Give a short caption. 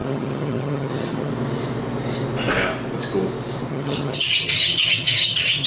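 Butcher's knife being honed on a sharpening steel: a few slower strokes.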